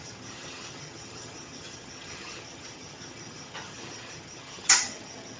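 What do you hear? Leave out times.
A cricket chirping in a steady, fast, even pulse of a high tone.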